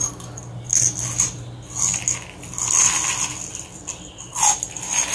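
Small crystal chips faintly rattling and clicking in a series of short bursts as they are handled and tipped out onto the grid board.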